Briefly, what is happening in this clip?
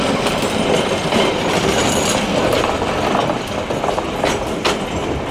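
Narrow-gauge passenger coaches rolling past, their wheels clicking irregularly over the rail joints.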